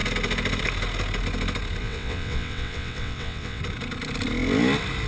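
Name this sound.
dirt bike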